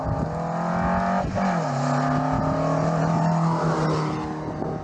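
Classic rally car engine running hard as the car comes up the road and passes close by. The engine note drops in pitch about one and a half seconds in, then holds steady and is loudest around three to four seconds in.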